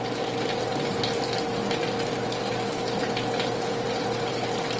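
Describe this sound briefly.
Heavy rain falling steadily, with water running and gushing from leaky gutters and scattered drops ticking. A steady tone sits underneath throughout.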